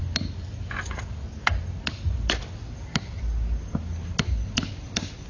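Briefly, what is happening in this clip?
Hatchet head hammering wooden stakes into sandy ground.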